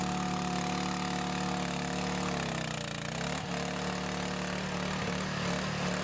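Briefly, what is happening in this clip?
The small engine of a Jansen RD-500 hydrostatic-drive tracked mini dumper running steadily.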